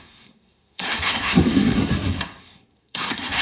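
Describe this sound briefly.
Honda RC45's 750 cc V4 engine being started from cold with the choke fully out.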